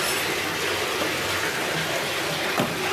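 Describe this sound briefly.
Water pouring steadily from a freestanding tub's filler spout into the nearly full bathtub, filling it to test the drain overflow.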